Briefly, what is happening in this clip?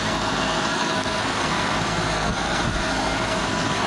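Carrier Gemini split-system outdoor unit running, its two three-blade fans turning: a steady whir of moving air and motor hum with a few steady whining tones.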